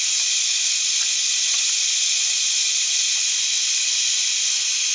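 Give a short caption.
Milling machine running an end mill through a metal block under flood coolant, a steady high-pitched whine and hiss.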